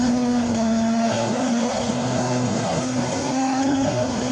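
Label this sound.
SUV engine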